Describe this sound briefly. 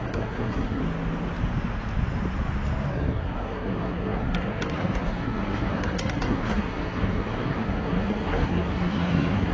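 Steady wind and rolling noise on the microphone of a camera mounted on a moving bicycle, with a few light clicks scattered through it.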